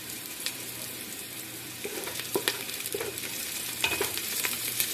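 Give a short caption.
Chopped onion and garlic sizzling in oil in a nonstick pot while a wooden spoon stirs and knocks against the pan, being sautéed until they start to brown. The spoon knocks come now and then.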